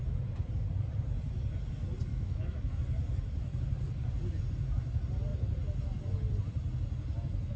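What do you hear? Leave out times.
City street traffic.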